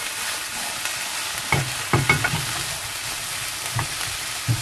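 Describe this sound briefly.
Shredded dried pollock and shishito peppers sizzling steadily in oil in a nonstick frying pan.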